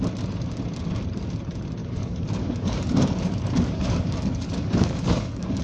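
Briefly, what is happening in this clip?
Road noise heard from inside a moving vehicle, with a low, uneven rumble and many small knocks and rattles, mixed with wind buffeting the microphone at the side window.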